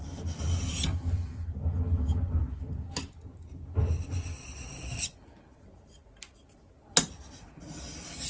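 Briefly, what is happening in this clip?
Steel chisel being rubbed back and forth on a 1000-grit Faithful diamond sharpening stone to hone its edge: a rasping scrape in repeated strokes, with a few sharp clicks of the chisel against the plate.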